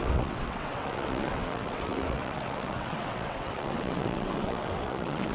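Turbulent river water rushing and churning around a raft in the tail of a class IV rapid, with wind buffeting the microphone. There is a brief low thump under half a second in.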